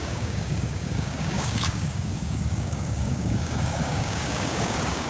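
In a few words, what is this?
surf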